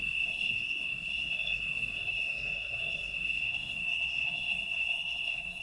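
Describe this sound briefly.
Night insect chorus.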